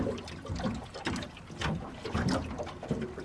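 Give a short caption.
Small waves slapping and lapping irregularly against the hull of a small aluminium boat.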